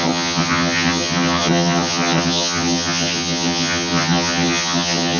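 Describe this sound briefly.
Green engine coolant gushing in a steady stream from the pulled-off bottom hose of a marine diesel's heat exchanger into a plastic bucket.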